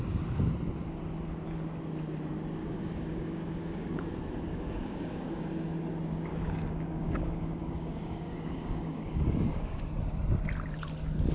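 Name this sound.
boat engine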